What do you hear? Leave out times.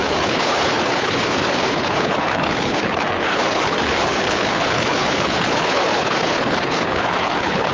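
Loud, steady wind rush buffeting the microphone of a phone carried on a moving motorcycle, with the motorcycle's engine running underneath.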